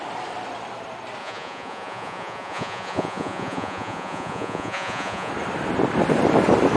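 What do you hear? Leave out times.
Street traffic.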